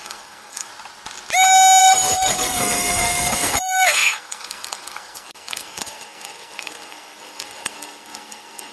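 Electric piston-ring end-gap grinder switched on, its small abrasive wheel running with a steady whine for about three seconds as a top ring's end is ground to open the gap, then switched off and spinning down. Faint handling clicks follow.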